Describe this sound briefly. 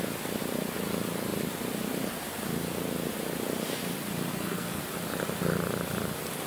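Close-up purring of a domestic cat being stroked, steady and swelling and easing in a slow rhythm, with faint brushing of the hand over its fur.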